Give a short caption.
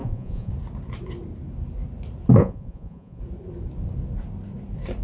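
Tarot cards being handled.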